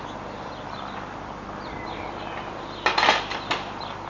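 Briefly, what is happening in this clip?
Small birds chirping and singing over a steady background hiss.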